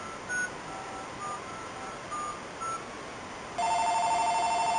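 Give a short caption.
A phone's keypad tones as a number is dialed, about ten short two-note beeps.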